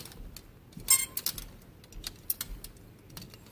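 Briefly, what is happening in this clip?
Plastic clothes hangers clicking and clacking against each other and the rack as they are pushed along one after another, in short irregular clicks with a couple of sharper clacks.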